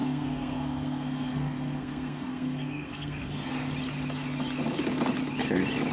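A steady, low motor hum holding two even pitches, with faint clicks and rustling from about four and a half seconds in.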